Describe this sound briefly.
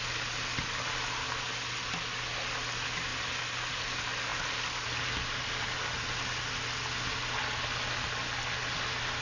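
Flour- and cornstarch-dredged chicken wings deep-frying in sunflower oil at 350 degrees.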